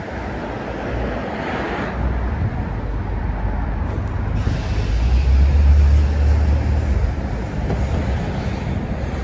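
Steady rumble of passing traffic, swelling to its loudest about four and a half to six and a half seconds in as a vehicle goes by.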